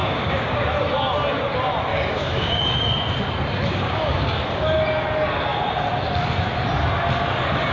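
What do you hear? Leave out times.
Echoing din of a large indoor volleyball hall: many voices talking at once, with volleyballs being struck and bouncing on the hard courts.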